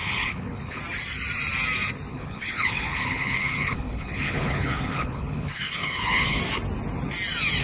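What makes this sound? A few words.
nail drill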